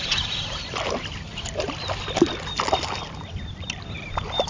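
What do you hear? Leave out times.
A small hooked spotted seatrout splashing and thrashing at the surface of shallow water as it is reeled in on a spinning rod.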